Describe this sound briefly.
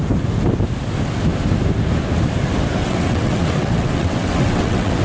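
Atlantic Ocean surf breaking and washing in, a loud continuous wash with wind buffeting the microphone throughout.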